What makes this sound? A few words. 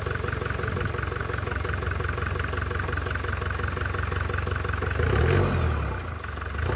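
car engine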